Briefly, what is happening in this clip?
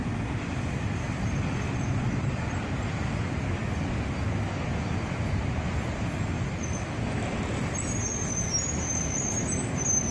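Double-stack intermodal freight train rumbling steadily across a steel railway overpass, mixed with road traffic.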